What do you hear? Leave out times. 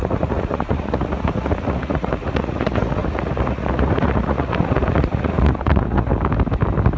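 Wind buffeting the microphone, with road and engine noise, filmed from a car moving at speed.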